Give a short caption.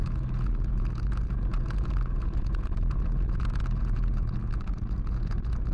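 Honda XRV750 Africa Twin's V-twin engine running steadily at riding speed, with heavy wind rumble on the microphone, loud throughout.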